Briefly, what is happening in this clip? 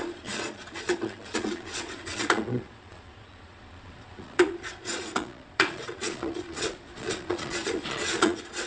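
Hand plane shaving the edge of a plywood cabinet door in quick, repeated strokes.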